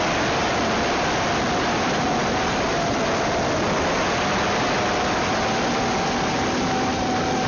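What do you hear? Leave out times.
Cinequeen FPV quadcopter's motors and propellers whining steadily, the pitch wavering up and down, over a loud rush of wind on the onboard camera's microphone.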